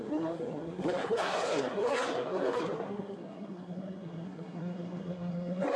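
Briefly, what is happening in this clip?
Pagani Zonda Revolucion's 6.0-litre AMG V12 running at low speed with sharp throttle blips.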